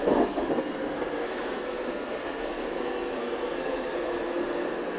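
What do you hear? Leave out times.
Diesel engine running steadily.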